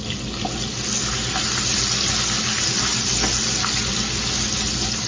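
Sliced onions sizzling in hot oil in a kadai over a tempering of dried red chillies and curry leaves, stirred with a spatula that ticks lightly against the pan. The sizzle grows louder about a second in.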